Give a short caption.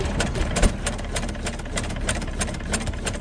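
Domestic side-shaft hit-and-miss gas engine running.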